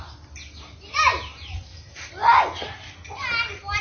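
Children's voices: three short, high calls or shouts, about a second in, halfway through, and near the end, over a steady low rumble.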